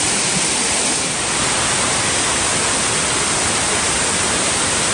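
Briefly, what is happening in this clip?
Steady rush of flowing water, like a stream or small waterfall.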